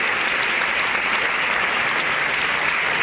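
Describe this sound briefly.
Theatre audience applauding steadily, a dense continuous clapping at an even level.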